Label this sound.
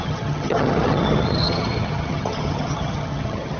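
honour guard drill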